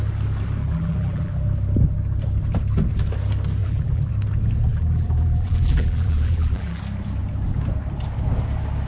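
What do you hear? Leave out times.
A fishing boat's engine running steadily, its pitch stepping up and down slightly now and then, with wind buffeting the microphone.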